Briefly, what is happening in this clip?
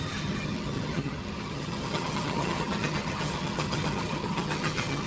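Double-stack intermodal freight cars rolling past at speed: a steady loud rumble with wheels clicking over the rail joints.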